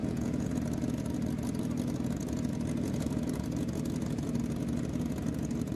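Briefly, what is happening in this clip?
Two drag-race motorcycle engines.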